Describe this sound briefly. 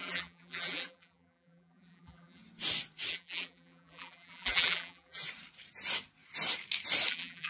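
Spray paint hissing out in many short bursts, quick runs of passes broken by brief pauses.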